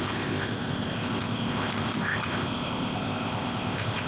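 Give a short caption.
Light crackling and rustling in dry leaves and wood mulch.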